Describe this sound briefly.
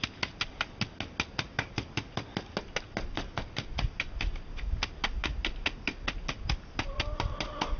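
Steel hand trowel working wet concrete on the ground.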